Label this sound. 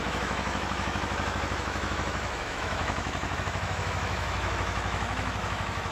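motor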